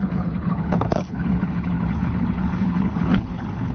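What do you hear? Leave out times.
Outboard motor of a Boston Whaler Outrage running steadily under way, a continuous low drone.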